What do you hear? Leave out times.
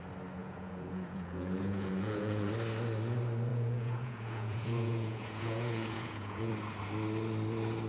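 Rally car engine revved hard through the gears, its pitch climbing and dropping again and again at each shift and lift, with tyre noise on loose, muddy ground.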